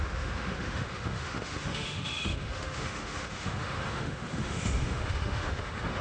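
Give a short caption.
Motorcycles riding by in a group, engines running, with wind buffeting the microphone.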